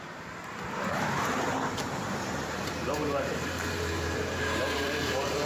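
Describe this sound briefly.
Outdoor street noise: road vehicles running and people talking in the background, with occasional sharp knocks.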